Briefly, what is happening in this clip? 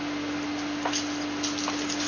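A steady hum over a background hiss.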